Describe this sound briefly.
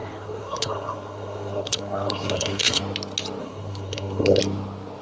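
Table knife scraping and clicking against the stiff scales of a pine cone as peanut butter is spread onto it.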